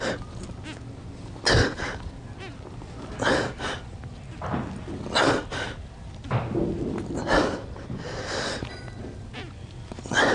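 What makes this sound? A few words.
breathing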